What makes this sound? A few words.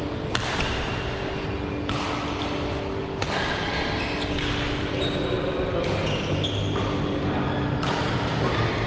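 badminton rally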